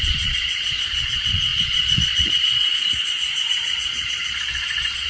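Steady chorus of insects: a continuous high buzzing with a fine, even pulse, with soft low thumps underneath.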